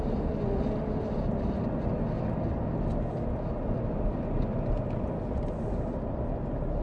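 Vehicle driving over a rough gravel track, heard from inside the cab: a steady rumble of engine and tyres with a few faint knocks.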